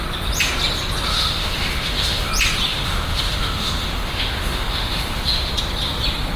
in the park, Traffic sound, A variety of birds call, The snooker sound came from the room